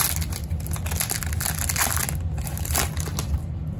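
Foil-lined trading-card pack wrapper crinkling in a run of sharp crackles as it is torn open and the cards are pulled out, dying away about three and a half seconds in.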